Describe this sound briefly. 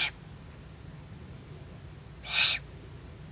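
Eurasian eagle-owl owlet giving short, raspy hissing calls, the food-begging call of a young eagle-owl.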